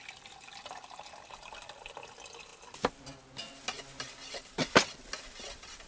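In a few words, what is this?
pouring liquid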